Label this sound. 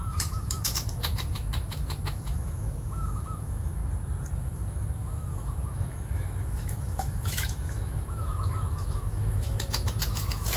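water splashing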